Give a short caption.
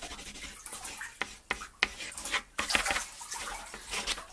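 Bath water in a tub: scattered drips and small splashes.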